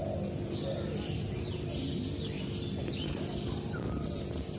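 Steady high-pitched drone of insects in the fields, with faint bird chirps and whistles scattered over it and a single sharp click about four seconds in.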